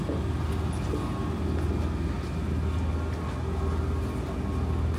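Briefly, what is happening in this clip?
A steady low mechanical rumble with a faint whine and scattered clicks.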